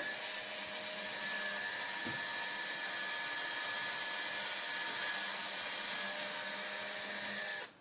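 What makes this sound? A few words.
drill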